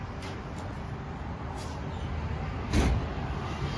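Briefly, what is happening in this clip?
Car driving at highway speed: steady road and engine noise.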